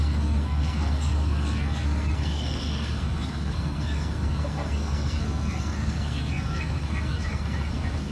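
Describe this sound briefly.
Wetland ambience: many birds chirping and calling over a steady low rumble.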